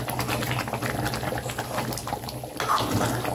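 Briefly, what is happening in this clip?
Thick paneer curry bubbling in a steel kadhai while a steel ladle stirs it, with scattered clinks and scrapes of the ladle against the pan over a steady low hum.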